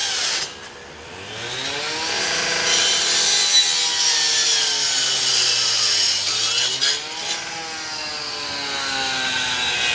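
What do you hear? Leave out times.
Power saw cutting into a burned car's metal body.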